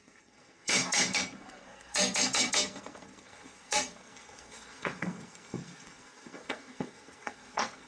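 Metal spoon clinking against a metal karahi: a quick run of about four sharp clinks, then about five more, then a single loud one, followed by several lighter scattered taps.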